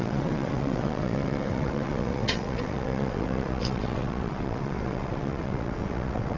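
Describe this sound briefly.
Steady rumble of road traffic on the causeway bridge.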